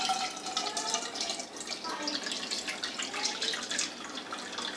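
Water being poured from one bowl into another over soaked split moong dal, a steady trickle and splash as the loosened husks are decanted off.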